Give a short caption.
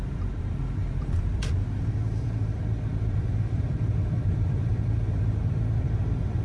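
Steady low rumble of a moving car's engine and tyres, heard from inside the cabin.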